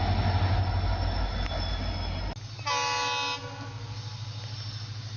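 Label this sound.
diesel locomotive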